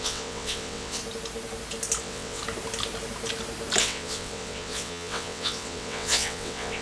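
Close-up wet eating sounds of sauce-covered seafood: scattered short lip smacks, squelches and clicks as it is handled and chewed, with the loudest smacks about two, four and six seconds in. A faint steady hum runs underneath.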